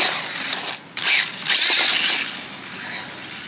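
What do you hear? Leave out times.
Nikko Bison F10 RC buggy, converted to a 3300kv sensorless brushless motor on a 60 A ESC, speeding back and forth on a gravel path: a series of high motor-and-tyre bursts as it passes.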